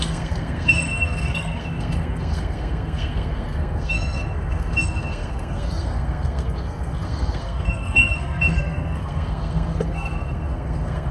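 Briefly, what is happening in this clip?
Birds calling in a park.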